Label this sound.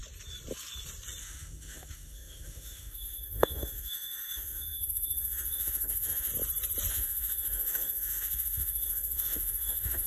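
insects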